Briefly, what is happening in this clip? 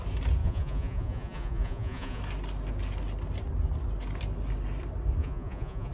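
Paper pages of a handmade junk journal rustling and crinkling as they are turned by hand, including kraft paper and thin, crinkled tissue-like paper, in an irregular run of soft rustles and crackles.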